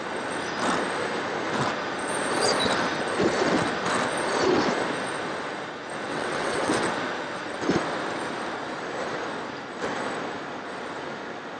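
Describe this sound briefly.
Wind rushing over an FPV aircraft's onboard camera in flight, swelling in irregular gusts.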